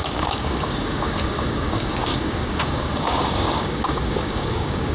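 Airsoft guns firing: three quick sharp clicks at the start, then single clicks every second or so. A steady low rumble runs underneath.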